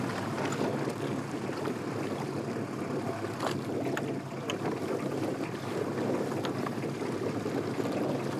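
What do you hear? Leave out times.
Wind and choppy water around a small open fishing boat.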